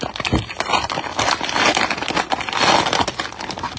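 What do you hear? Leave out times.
Clear plastic cellophane wrapper of a trading-card pack being torn open and crinkled by hand as the cards are pulled out.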